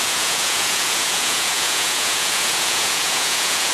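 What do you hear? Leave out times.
Steady rushing of a waterfall, water pouring over a curved weir into the pool below.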